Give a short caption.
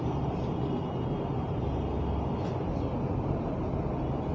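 Steady low background rumble with no speech, even in level throughout.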